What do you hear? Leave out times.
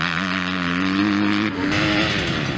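Motocross dirt bike engines revving hard as the bikes ride past on the track.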